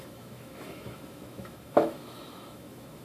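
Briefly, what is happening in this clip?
Handling knocks of an access point's casing being gripped and tipped up on a wooden table.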